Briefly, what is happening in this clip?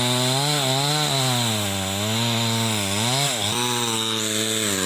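Small two-stroke chainsaw running under load as it cuts into the trunk of a large albasia tree, its engine note dipping and rising as the chain bites.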